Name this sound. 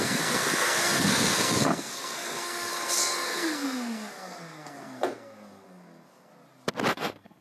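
electric motor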